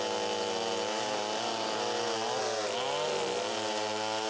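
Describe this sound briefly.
Two-stroke chainsaws running at full throttle, cutting through logs.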